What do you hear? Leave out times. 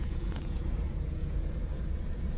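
A car being driven, heard from inside the cabin.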